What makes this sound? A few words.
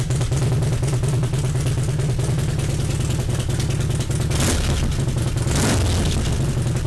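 motorcycle engine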